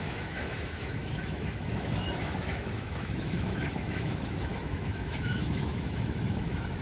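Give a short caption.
Covered freight wagons of a long goods train rolling past at speed: a steady rumble of wheels on rail with rattle and clatter from the wagons, and a few brief faint squeaks.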